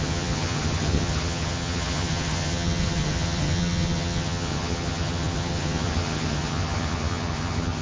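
Thunderstorm: a steady hiss of heavy rain under a deep, rolling thunder rumble that swells about three seconds in and then slowly fades.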